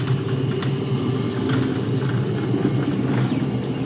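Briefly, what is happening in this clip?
Electric marble floor polishing machine running steadily, its motor humming as the rotating head works the final polish into a marble floor, with faint scattered ticks.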